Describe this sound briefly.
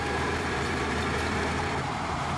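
Heavy diesel engine of earthmoving machinery running steadily under load.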